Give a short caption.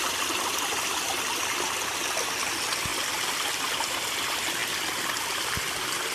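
Shallow man-made garden creek trickling steadily over pebbles and rocks.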